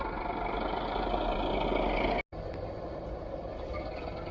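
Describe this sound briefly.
Sound decoder in an O gauge model Class 08 diesel shunter playing the locomotive's diesel engine sound through its small onboard speaker as it runs.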